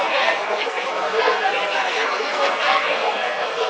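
Several voices talking and calling out over one another: players and spectators at an amateur football match.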